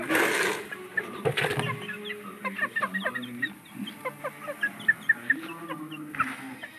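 Polish chickens calling and clucking, with many short high cheeps throughout. A brief rustling noise comes shortly after the start and again near the end.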